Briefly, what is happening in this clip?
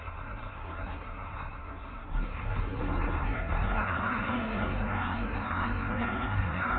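Farm tractor engine running as it pulls a plough, over a steady low rumble.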